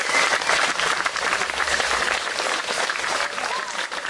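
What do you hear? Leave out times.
Crowd applauding.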